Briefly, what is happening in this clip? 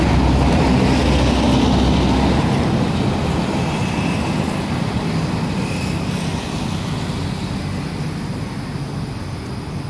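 Road traffic.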